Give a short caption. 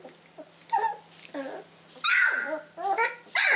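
Three-week-old Rhodesian Ridgeback puppies whining and yelping as they play.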